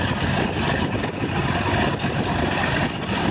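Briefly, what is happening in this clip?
Fendt 211 tractor running steadily under load while driving a 4 m Alpego rotary power harrow through tilled soil.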